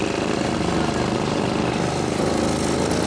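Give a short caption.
Motorcycle engine running steadily as the bike rides away.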